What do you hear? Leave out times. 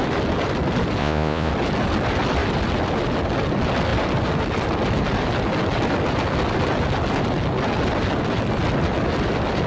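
Moving air-conditioned passenger train heard from an open coach door: a steady running rumble and rush with wind on the microphone.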